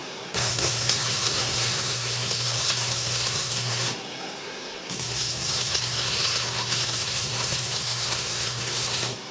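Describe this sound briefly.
Stick arc welding of nuts on a scooter axle.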